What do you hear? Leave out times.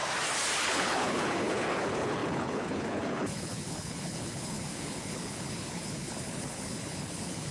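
Military jet aircraft engines on a carrier flight deck.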